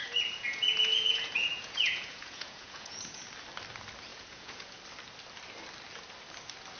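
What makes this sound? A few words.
bird song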